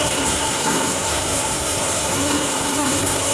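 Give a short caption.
Shark 332 CNC FE automatic metal-cutting band saw running under power: a steady machine hum and hiss, with a lower tone pulsing on and off at a regular rate.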